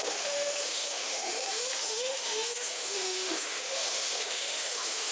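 Garden-hose spray nozzle jetting water onto a car's engine bay, a steady hiss of spray spattering over the engine cover and parts as the degreaser is rinsed off.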